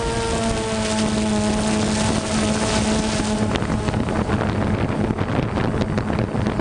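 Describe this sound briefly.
Motor of a remote-control aircraft carrying the camera, running steadily with wind rushing over the microphone.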